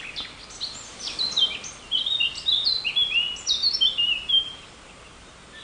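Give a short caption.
Songbirds singing.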